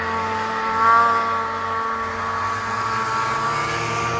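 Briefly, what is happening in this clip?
Snowmobile engine running with the throttle worked up and down.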